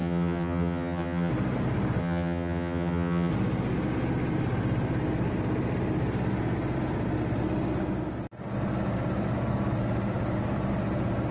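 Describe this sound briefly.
Farm tractor engine running steadily, close up from the driver's seat.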